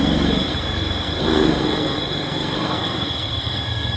In the woods, Cicada sounds
Zoom H2n MS+XY